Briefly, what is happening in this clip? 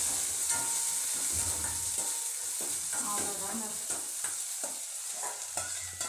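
Onions and greens frying in hot oil in a steel kadai, sizzling while a metal ladle stirs and scrapes the pan, being sautéed to drive off their moisture.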